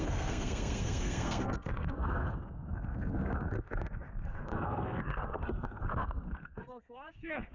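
Loud rushing whitewater and wind noise on a surfboard-mounted action camera as the board rides broken surf and plunges into the foam. Near the end a short wavering voice is heard.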